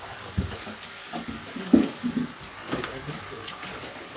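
Handling sounds at a grooming table: a few scattered knocks and rustles, the loudest about two seconds in, with faint murmured voices.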